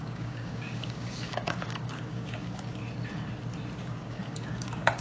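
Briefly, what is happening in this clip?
German Shepherd chewing and crunching dry kibble from a plastic slow-feed bowl, with scattered irregular crunches and clicks. A steady low hum runs underneath.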